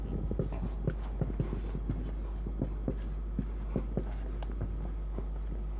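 Marker pen writing on a whiteboard: a string of short, irregular taps and strokes as letters are formed, over a steady low hum.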